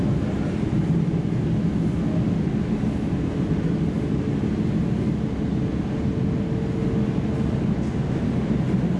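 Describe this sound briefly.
EP2D electric multiple unit running between stations, heard from inside the car: a steady rumble of wheels on rails and running gear.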